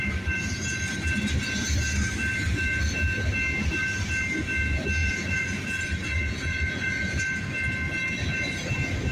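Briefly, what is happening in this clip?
Freight cars of a Union Pacific train rolling past: a steady low rumble with clatter of wheels on rail joints, and over it a steady high-pitched squeal of wheels on the curve.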